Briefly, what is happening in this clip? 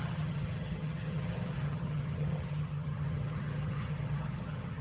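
Boeing 737-700 jet's CFM56-7B turbofans as the airliner passes on its landing approach.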